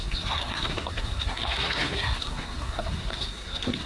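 Wind rumbling on the microphone, with faint small water splashes and scattered light ticks.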